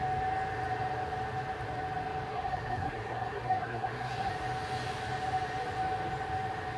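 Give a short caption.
Vintage SBB electric locomotive moving slowly: a steady high-pitched electric whine over a lower hum, fading gradually.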